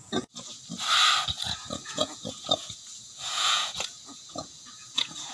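Native pigs grunting in short, repeated sounds, with two longer, louder calls about a second and a half and three and a half seconds in.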